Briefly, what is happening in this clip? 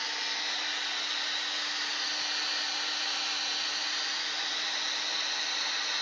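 Black & Decker heat gun running steadily, a rush of blowing air over a steady hum, heating heat-shrink tubing.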